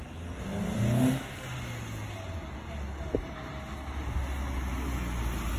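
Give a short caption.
Volkswagen Citi Golf driving up toward the listener.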